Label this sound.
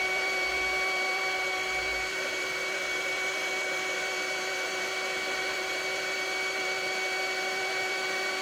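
air pump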